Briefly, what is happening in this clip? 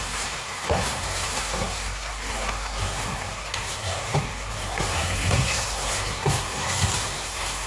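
Fried rice frying in a stainless steel pot while it is stirred with a wooden spoon: a steady sizzle with scattered knocks and scrapes of the spoon against the pot.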